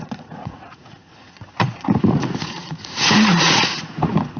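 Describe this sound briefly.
Rustling, scraping and bumping of a camera being handled and set down on a seat inside a car, with scattered knocks.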